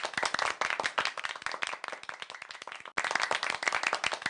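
Applause: many hands clapping densely, with a sudden break a little after three seconds in before the clapping resumes.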